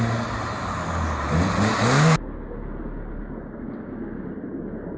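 Drift car's engine revving hard, its pitch rising just before two and a half seconds in, over a wide hiss of noise; then the sound cuts off abruptly to a duller, quieter engine rumble.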